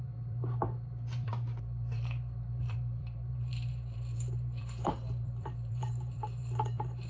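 Wooden spoon clinking against a glass tumbler as yogurt is scooped in, then granola tipped from a small glass jar rattling into the glass. Sharp clinks come about half a second in and about four and a half seconds in, with a quick run of small clinks near the end, over a steady low hum.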